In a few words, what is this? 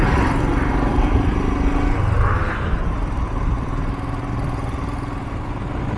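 motorcycle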